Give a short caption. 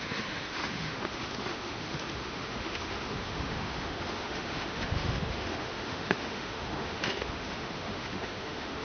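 Goats browsing a leafy oak branch at close range: a steady crackly rustle of leaves being pulled and stripped, with scattered sharp clicks.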